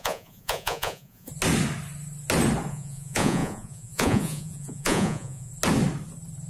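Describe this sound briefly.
Hand tools striking wood: a long series of hammer and chopping blows in uneven bursts.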